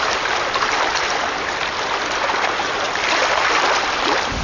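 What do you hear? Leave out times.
Water washing against a rocky shore, a steady hiss with a few louder surges.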